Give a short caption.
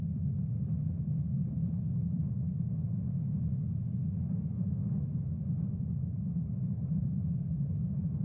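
A deep, steady rumble, the sound given to a volcanic eruption on the soundtrack of documentary footage of the 1980 Mount St. Helens eruption.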